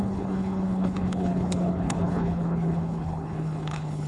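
BMW M3 Competition's twin-turbo inline-six heard from inside the cabin on track, its engine note sinking slowly and smoothly in pitch as the revs fall, over a steady low road rumble.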